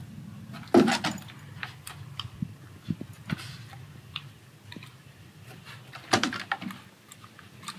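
A dog's claws clicking and tapping on wooden deck boards, with its collar tags jingling, as it noses and paws after a moth. There are two louder knocks, one about a second in and one about six seconds in.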